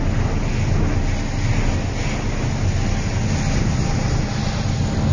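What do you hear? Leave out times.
Sargo 31 motorboat under way in rough water: a steady engine drone under the rush and splash of water along the hull, with wind buffeting the microphone.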